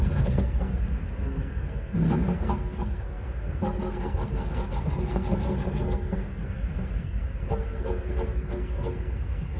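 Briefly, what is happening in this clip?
Faber-Castell pastel pencil hatching on charcoal paper: fast, scratchy back-and-forth strokes in runs broken by short pauses.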